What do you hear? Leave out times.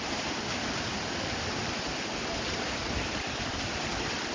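Steady rushing noise of heavy rain and flowing floodwater.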